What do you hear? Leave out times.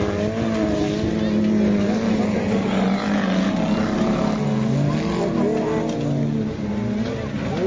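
Several stock-car engines running hard, their pitch climbing and dropping over and over as the cars accelerate and slow around the track.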